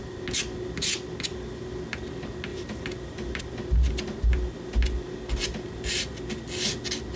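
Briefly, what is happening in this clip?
Soft pastel stick scratching and rubbing across paper in short, irregular strokes. A few dull knocks.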